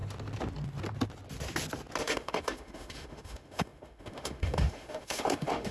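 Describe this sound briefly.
Rustling and clicking from a long wire being handled and pulled along a car's door sill and plastic trim, with irregular bursts of handling noise.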